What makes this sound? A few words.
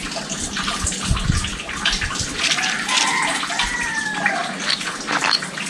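fishing reel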